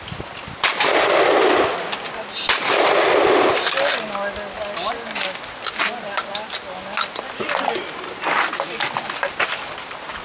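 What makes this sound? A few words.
shotgun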